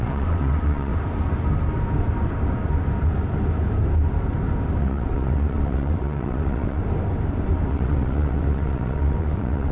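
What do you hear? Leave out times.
Steady road and tyre noise with wind rush inside the cabin of a Jaguar I-PACE electric car cruising at speed, a low rumble with no engine note. A faint steady high hum sits above it.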